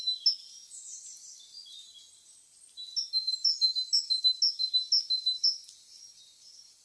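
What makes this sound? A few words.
songbird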